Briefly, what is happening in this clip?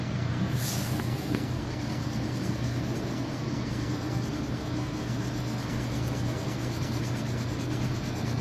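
Steady low rumble and road or track noise of a moving vehicle, heard from inside.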